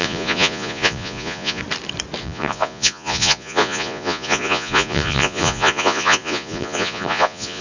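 A person chewing food close to the microphone with the mouth closed: a steady run of small, irregular clicks.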